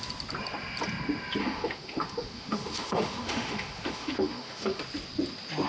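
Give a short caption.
Scattered knocks and clicks of rod, reel and hull as a hooked barramundi is fought beside a small boat.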